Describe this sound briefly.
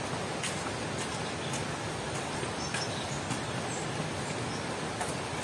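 A few light footsteps on a concrete path, each a faint click, over a steady outdoor hiss.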